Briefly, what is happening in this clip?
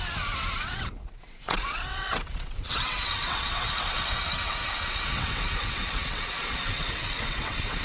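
Cordless drill turning an ice auger as it bores a fishing hole through lake ice.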